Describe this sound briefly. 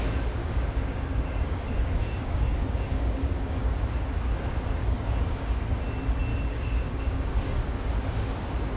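Freight train rolling by: a steady low rumble of wheels on rail that slowly fades.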